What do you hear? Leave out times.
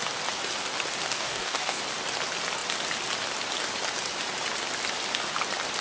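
Steady rain falling on a surface: a constant hiss of rain with many individual drop hits ticking through it.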